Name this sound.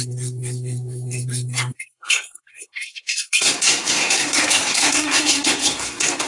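paint scraper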